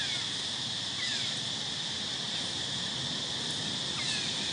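Steady high-pitched insect chorus, with a few faint short falling chirps over it.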